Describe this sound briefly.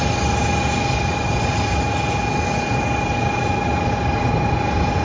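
Shinkansen train running at speed, heard from inside the car: a steady rumble with a faint, constant high whine over it.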